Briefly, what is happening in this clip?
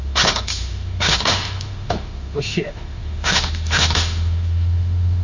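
Lancer Tactical M4-style airsoft rifle firing.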